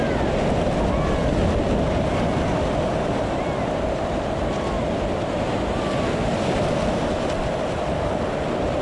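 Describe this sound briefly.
Steady rush of churning whitewater around a canoe running a rapid, heard close from the boat, with wind buffeting the microphone.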